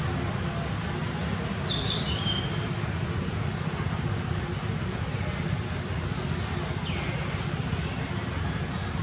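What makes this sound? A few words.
birds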